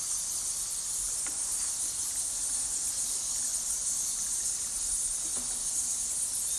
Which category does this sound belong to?
Soundscapes > Nature